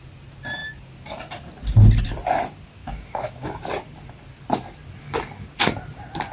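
Wooden plank door being handled and pulled shut, with sharp knocks and a heavier thump about one and a half seconds in, then a run of light footsteps on dry dirt.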